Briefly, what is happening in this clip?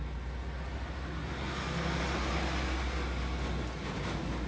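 A truck engine idling with a steady low rumble.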